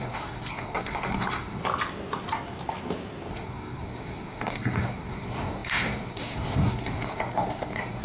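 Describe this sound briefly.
Scattered soft clicks and taps as two golden retrievers move about on a hardwood floor.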